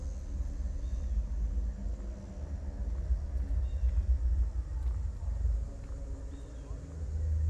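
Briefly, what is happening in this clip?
Outdoor street ambience beside a busy road.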